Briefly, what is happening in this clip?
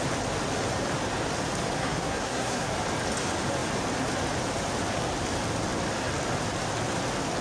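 Steady rain falling on the street and rooftops, an even hiss.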